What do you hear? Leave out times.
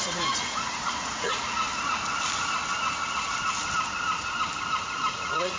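Birds calling: short, scattered, squawking calls.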